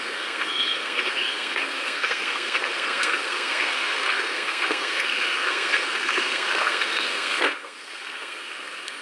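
Steady outdoor ambience, an even insect-like hiss with a few faint chirps and small clicks. A single sharp click comes about three quarters of the way through, after which the background is somewhat quieter.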